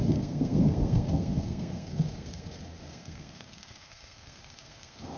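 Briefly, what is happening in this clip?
Thunderstorm.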